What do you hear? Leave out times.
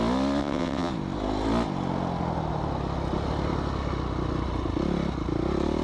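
Honda CRF250R's single-cylinder four-stroke engine under way, its pitch climbing and falling again and again as the rider revs through the gears. The loudness drops briefly several times where the throttle is rolled off.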